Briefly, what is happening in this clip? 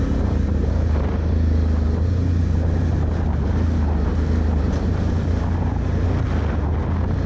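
Can-Am Outlander 1000 ATV's V-twin engine running steadily under way on a dirt trail, with a deep, constant low hum.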